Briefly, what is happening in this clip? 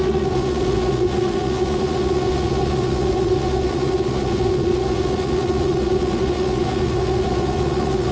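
Light aircraft's engine and propeller droning steadily in cruise: one strong steady pitch with overtones over a rushing noise, the pitch sagging very slightly at times.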